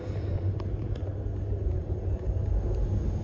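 Steady low hum inside a lift car, with two faint clicks close together just under halfway through.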